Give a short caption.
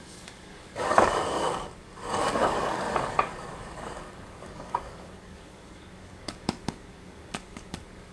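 Plastic and wooden spatulas knocking and scraping against a nonstick frying pan holding a souffle omelette.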